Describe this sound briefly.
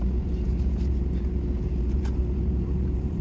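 Cabin noise of an Airbus A320 taxiing: a steady low rumble from the idling engines and the air system, with a constant hum and a few light knocks from the cabin as the aircraft rolls.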